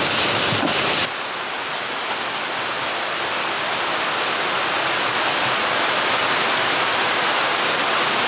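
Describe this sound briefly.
A small dog chewing a treat.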